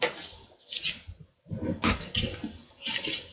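Thick white cardstock being folded and pressed flat along its scored creases by hand and bone folder: rustling and scraping of the card with a few sharp taps, the loudest a little past halfway.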